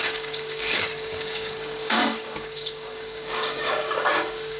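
A few light knocks and clinks of kitchenware, the loudest about two seconds in, with softer scuffs later, over a faint steady hum.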